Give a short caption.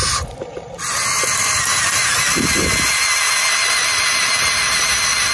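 Huina RC excavator's electric motors and gearboxes whining in spurts as the arm, boom and bucket move, starting and stopping and stepping in pitch between moves.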